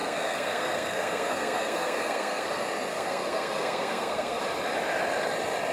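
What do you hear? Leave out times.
MSR Dragonfly liquid-fuel camp stove burning at full flame under a pot of boiling water: a loud, steady blaring hiss.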